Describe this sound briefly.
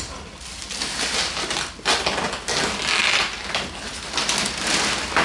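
Thin plastic dust sheet rustling and crinkling as it is pulled off the wall and bunched up, its tape peeling away.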